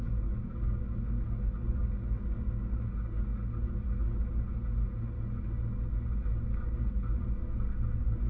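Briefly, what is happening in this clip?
Rally car's engine heard from inside the cabin, running at low revs as the car rolls slowly.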